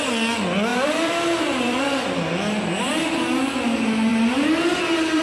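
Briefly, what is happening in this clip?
Kyosho FW-05R nitro RC car's small glow engine revving up and down over and over as the car is driven and drifted, in an underground car park.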